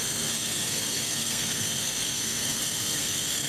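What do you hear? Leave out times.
Laser welding head welding small wire coil springs to a steel plate.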